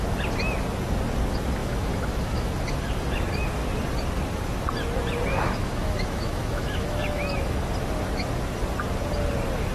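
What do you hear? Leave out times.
Birds chirping and calling in short rising-and-falling notes.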